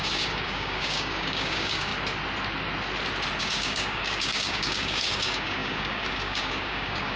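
A cat scratching at a closed door from the other side, its paw raking the door bottom and the plastic sheet over it: bursts of quick scratchy strokes, busiest in the middle, over a steady background hiss.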